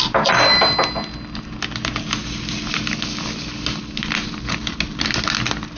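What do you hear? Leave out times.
Crinkling and crackling of an MRE foil-laminate drink-mix pouch as it is cut open with a knife and tipped over a glass.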